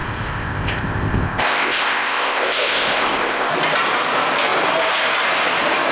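Ice hockey game noise: a steady hiss with a few sharp sounds in it. About one and a half seconds in, a low rumble drops out at once and the sound turns brighter and a little louder.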